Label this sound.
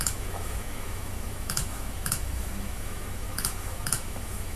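clicks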